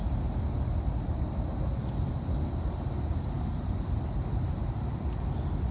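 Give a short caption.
Outdoor summer ambience of insects: a steady high drone with many short scattered chirps above it, over a low, even background rumble.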